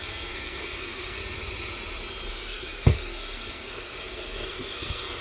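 High-speed AVC BA10033B12U 12 V DC centrifugal blower fan running, a steady hiss of rushing air. One sharp knock sounds about three seconds in.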